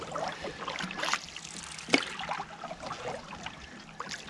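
Wooden canoe paddle stroking through lake water, with soft splashing and trickling as the blade dips and lifts. A single sharp click sounds about two seconds in.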